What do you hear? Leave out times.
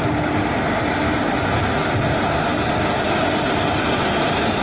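Freight train hauled by WAG-5 electric locomotives passing close by: a steady rumble of wheels on rail with a low electrical hum from the locomotives.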